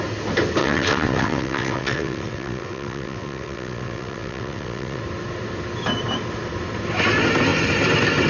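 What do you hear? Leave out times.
Komatsu PC220 hydraulic excavator's six-cylinder diesel engine running under load as the boom, arm and bucket are worked, with a wavering hydraulic whine over the engine hum.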